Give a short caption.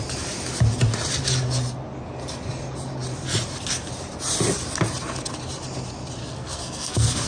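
Hands handling a cardboard watch box: cardboard rubbing and sliding under the fingers, with a few sharp knocks against the wooden table.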